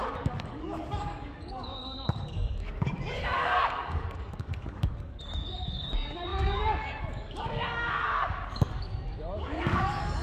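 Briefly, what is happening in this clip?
Indoor volleyball rally on a hardwood court: sharp ball hits echo through a large hall, sneakers give short high squeaks on the floor, and players shout calls to each other.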